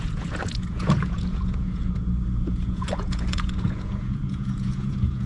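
Steady low hum of a small boat motor, with a few sharp clicks and knocks from the anglers handling the rod and fish in the boat; the loudest knock comes near the end.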